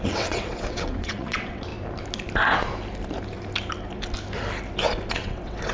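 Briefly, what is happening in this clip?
Two people biting and chewing pork leg meat eaten by hand, with wet smacking and many small clicks; a few louder moments.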